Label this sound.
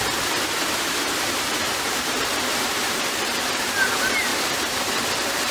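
noise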